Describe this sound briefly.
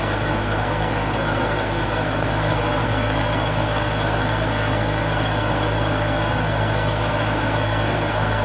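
A tractor-loader-backhoe's engine running steadily, heard close up from the machine itself.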